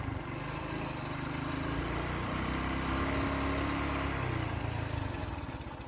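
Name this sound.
car engine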